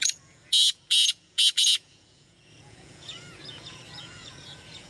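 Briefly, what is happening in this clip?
Black francolin calling.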